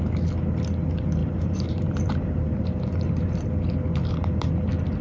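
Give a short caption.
A cat crunching and chewing dry kibble from a ceramic bowl, with a few sharp clicks, over a steady low hum.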